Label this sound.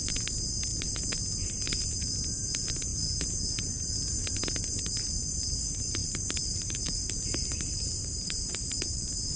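cricket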